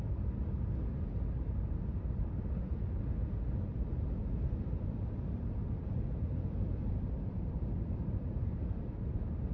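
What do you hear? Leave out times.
Steady low road and engine rumble inside a car cruising on the highway.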